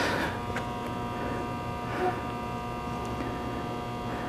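Steady electrical hum with many fixed tones. A brief rustle at the start, a faint click just under a second in, and a soft scuff about two seconds in.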